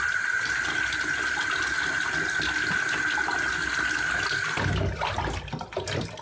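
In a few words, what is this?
tap water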